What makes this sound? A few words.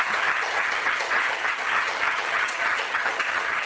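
audience applause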